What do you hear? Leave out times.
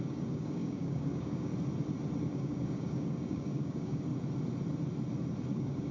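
Steady cabin noise inside a Boeing 757-200 in flight: engine and airflow drone heard through the fuselage, an even low rumble that does not change.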